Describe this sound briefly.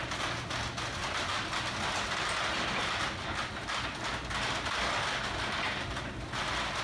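Electric openers driving sectional overhead garage doors down.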